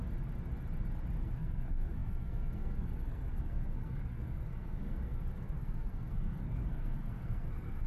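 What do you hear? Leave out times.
Steady low rumble of a car's road and engine noise heard from inside the cabin.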